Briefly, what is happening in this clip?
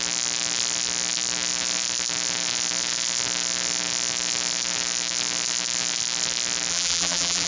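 Steady electrical hum with many overtones under a loud, even static hiss, unchanging throughout.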